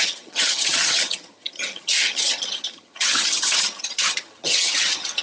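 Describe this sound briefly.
Clear plastic resealable bag crinkling and rustling as roasted pepper halves are lifted off a lined baking tray and dropped into it, in short irregular bursts.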